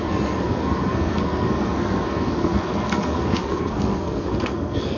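Gas burners firing a brick soda kiln, a steady rushing rumble, with a few faint clicks.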